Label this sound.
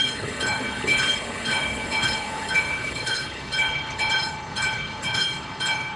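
crossing bell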